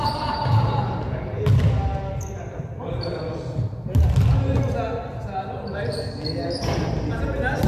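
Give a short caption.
A basketball bouncing repeatedly on a hardwood gym floor during a game, with players' voices calling out and short high squeaks of sneakers, all echoing in a large hall.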